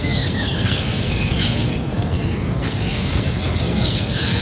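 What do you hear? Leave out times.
Crickets chirring steadily, faint and high-pitched, with a low hum underneath.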